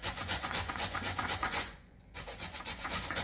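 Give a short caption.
White radish (mooli) being grated on a stainless steel box grater.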